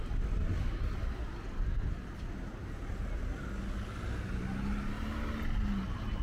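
Street traffic: cars driving past, with a steady low rumble and a hum that rises slightly in pitch for about two seconds in the second half.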